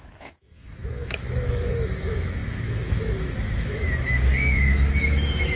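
Outdoor ambience: small birds chirping and calling over a low, steady rumble. The sound cuts out briefly just under half a second in.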